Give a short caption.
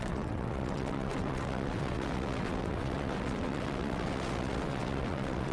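Vehicle engine climbing a steep road.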